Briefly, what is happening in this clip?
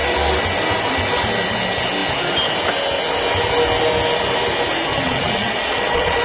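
Router spindle on a Shark HD5 CNC running steadily while a 60° V-bit engraves small lettering into a wood panel: a steady whine over a rushing noise.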